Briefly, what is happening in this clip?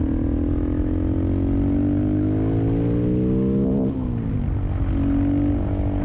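Husqvarna SM 610 supermoto's single-cylinder four-stroke engine under way. The revs climb steadily several times over and drop sharply between climbs as it accelerates and shifts.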